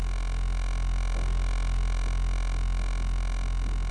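A low, steady droning hum with a slow, regular throb, holding level throughout.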